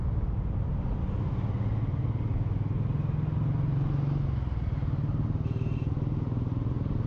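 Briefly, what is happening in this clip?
Steady road traffic noise.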